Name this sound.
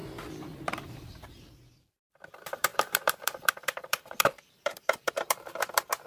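screwdriver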